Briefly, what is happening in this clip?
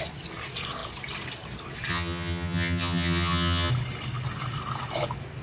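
Water pouring into a stainless steel pot over raw pork belly, a steady splashing stream.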